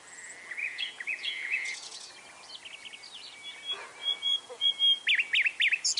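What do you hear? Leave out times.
A songbird, which the uploader identifies as a nightingale, singing a string of varied phrases, each a rapid run of repeated notes or trills with short pauses between them. The last phrase is a run of notes that grows steadily louder.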